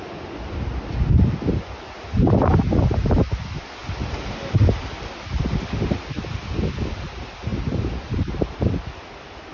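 Wind buffeting the microphone in irregular low gusts, strongest around one and a half to two and a half seconds in and again about four and a half seconds in, over a steady rustle of wind in the trees.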